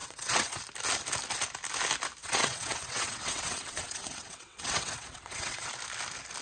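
Clear plastic bag stuffed with small baggies of diamond-painting drills crinkling and rustling as hands rummage through it, with irregular sharp crackles.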